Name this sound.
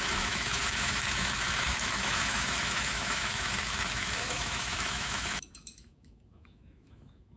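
frying meat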